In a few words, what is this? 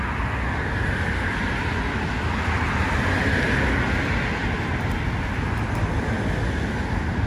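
traffic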